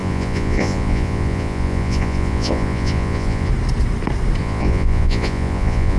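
Tennis balls being hit with rackets and bouncing on a hard court during a rally: about half a dozen sharp pops, irregularly spaced a second or two apart.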